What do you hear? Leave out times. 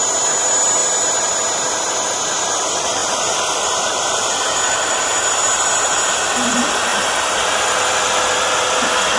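X-Carve desktop CNC router spindle running steadily while a 1/8-inch end mill cuts a contour through 2 mm aluminium sheet, an even high hiss.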